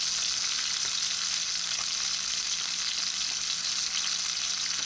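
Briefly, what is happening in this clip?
A whole stuffed Caspian mullet frying in hot oil in a pan, a loud steady sizzle.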